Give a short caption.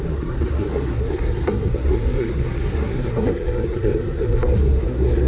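Steady low rumble of wind buffeting the camera's microphone and road noise from a moving bicycle on asphalt, with a few faint clicks.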